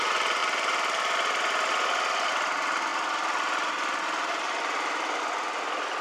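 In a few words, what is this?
scooter engine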